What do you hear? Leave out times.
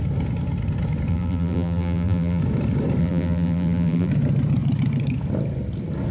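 A procession of Harley-Davidson motorcycles riding slowly past, their V-twin engines running loud and low.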